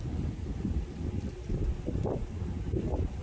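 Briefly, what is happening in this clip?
Wind buffeting the microphone in irregular gusts, over the low rumble of a freight train's cars rolling past.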